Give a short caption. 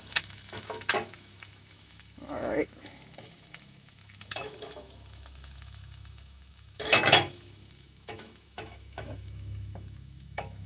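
Two eggs frying in olive oil in a stainless steel frying pan.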